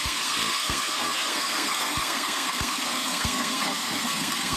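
Electric drill spinning an ice auger, boring steadily down through the ice with a continuous whirring and grinding of cutting ice. It starts abruptly and holds an even level, set in plain drill mode rather than hammer mode.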